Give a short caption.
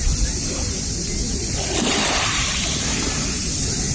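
Small waves on a calm Black Sea lapping at a pebble beach, with a few soft washes of water over the stones.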